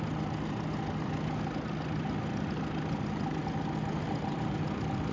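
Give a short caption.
Grey Ferguson TE20 ('Grey Fergie') tractor engine running steadily under load while pulling a mounted plough.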